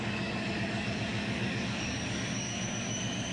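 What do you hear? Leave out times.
Class 56 diesel locomotive's Ruston-Paxman V16 engine opening up and pulling away with a train of coal hopper wagons.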